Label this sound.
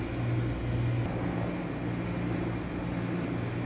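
machine hum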